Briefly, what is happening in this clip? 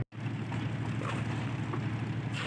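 A site engine running steadily with a low hum.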